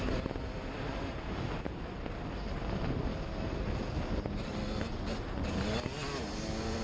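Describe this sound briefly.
Suzuki RM125's two-stroke single-cylinder engine revving hard, its pitch climbing and dropping over and over as the rider shifts through the gears, with wind noise on the microphone.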